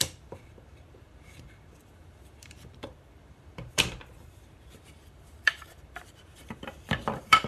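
Scattered clicks and wooden knocks as a quick-release bar clamp is released and laid down, and the mitred wooden frame pieces and jig arms are taken apart on a plywood bench. The sharpest knock comes about three and a half seconds in, and a quick run of clatter follows near the end.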